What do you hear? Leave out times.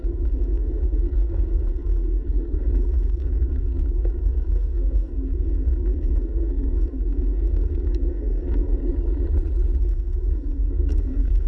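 Steady rumble of a bicycle rolling over a packed dirt trail, heard through a handlebar-mounted camera: tyre and frame vibration mixed with wind on the microphone, with a few small clicks and rattles.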